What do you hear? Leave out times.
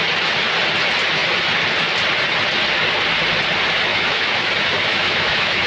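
Heavy rain pouring steadily onto flooded pavement and ground, an even, unbroken hiss of splashing drops.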